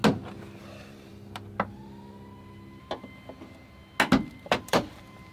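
Sharp plastic clicks and snaps as a Jeep Gladiator's fender retaining clips are pinched with pliers and the fender is pulled free: two just after the start and a quick run of four near the end.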